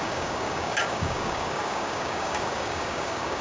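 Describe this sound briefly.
Steady rushing of a fast mountain stream, with a few sharp clicks.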